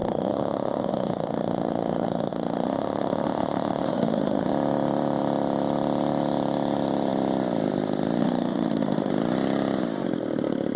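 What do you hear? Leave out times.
The model Piper Cub's NGH 35cc single-cylinder two-stroke gas engine running at low throttle as the plane taxis, its speed rising and falling several times.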